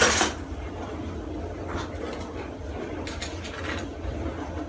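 Metal cutlery rattling in an open kitchen drawer for about half a second at the start. A few light clicks and clinks follow a little after three seconds in.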